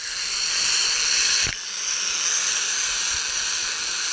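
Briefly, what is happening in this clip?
Bale wrapper at work wrapping a round bale in plastic stretch film, heard from a camera riding on the machine: a steady hissing noise.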